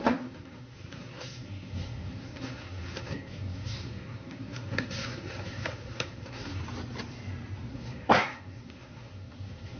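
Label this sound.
packaging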